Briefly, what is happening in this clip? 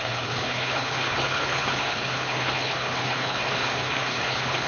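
Nissan QG four-cylinder petrol engine idling.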